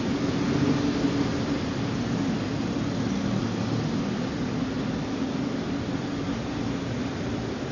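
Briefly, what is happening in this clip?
City traffic ambience.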